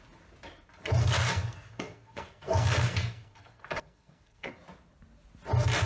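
Jawa motorcycle being kick-started three times, each kick a short burst of the engine turning over that dies away without catching: the fuel tank is empty.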